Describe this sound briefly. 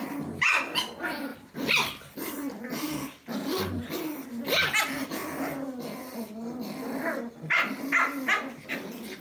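Lhasa Apso dogs play-fighting.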